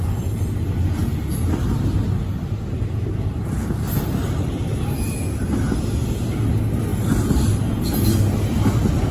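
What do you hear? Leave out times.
CSX double-stack intermodal freight train rolling past at speed. The wheels and cars make a steady rumble, with scattered high squeals and clanks.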